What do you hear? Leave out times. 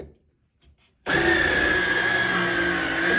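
A few short knocks.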